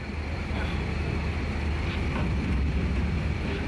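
Deep, steady rumble of a heavy truck's diesel engine pulling under load, slowly getting louder, with a steady high whine above it.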